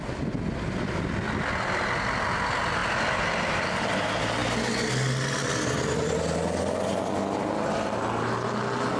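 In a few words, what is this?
truck engine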